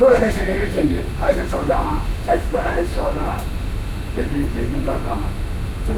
Taipei Botanical Garden, Taiwan - Chat between elderly
Chat between elderly, Sony PCM D50 + Soundman OKM II